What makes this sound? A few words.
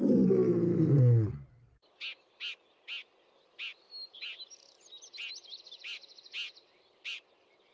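shrike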